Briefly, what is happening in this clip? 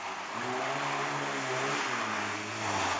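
A Lada saloon's four-cylinder petrol engine, revving hard and falling back over and over as the car accelerates out of one tight turn and lifts for the next, with short lulls where the throttle is closed.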